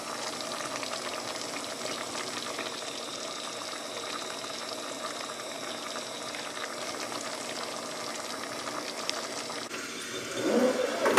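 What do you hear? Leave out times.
Beef and broccoli in stir-fry sauce simmering in a frying pan on a gas stove, a steady low bubbling and sizzling as it cooks down.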